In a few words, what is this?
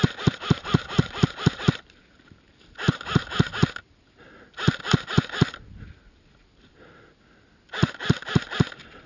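airsoft gun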